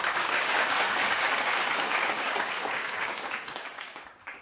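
Applause: many hands clapping in a dense, steady round that fades over the last second or so and cuts off abruptly at the end.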